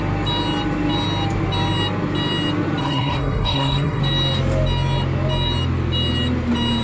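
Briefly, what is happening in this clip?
JCB backhoe loader's diesel engine running under work.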